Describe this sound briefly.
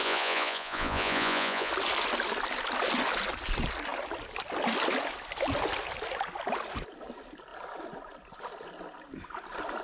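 Water splashing and rushing close by as a canoe moves through a shallow river riffle.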